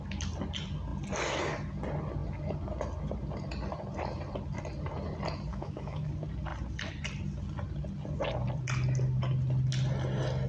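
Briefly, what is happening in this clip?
Close-miked chewing and wet mouth sounds of rice and egg curry being eaten by hand, many quick smacks and clicks. There is squishing as the fingers mix rice into the gravy on a steel plate.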